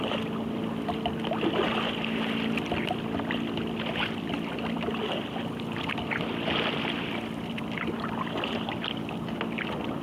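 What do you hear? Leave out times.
Choppy wake waves slapping and washing against a sea kayak's hull and deck.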